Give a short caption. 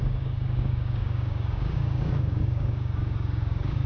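Suzuki GSX-S150 motorcycle's double-overhead-cam single-cylinder engine running steadily under way, heard from the rider's seat while cruising at an even speed.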